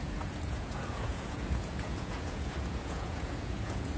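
Steady hiss of rain falling on concrete pavement.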